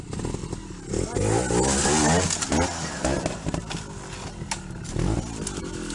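Trials motorcycle engine revving in surges as the bike climbs a rocky slope, its pitch rising and falling and loudest about two seconds in, then dropping back to a lower, steadier running.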